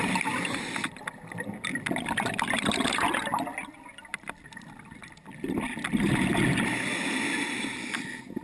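Underwater gurgling of air bubbles heard through a camera housing, in two bursts about six seconds apart, with crackling clicks in between.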